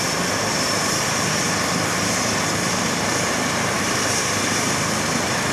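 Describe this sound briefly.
Eurocopter EC135 helicopter running on the ground.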